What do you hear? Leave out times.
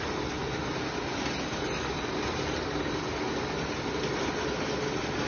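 Homemade electric band saw for cutting cattle bone running steadily, cutting through pieces of beef and bone.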